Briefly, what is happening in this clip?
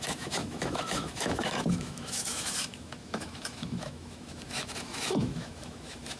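Wood chisel pushed by hand, paring and scraping old wood out of a chair frame rail in irregular strokes.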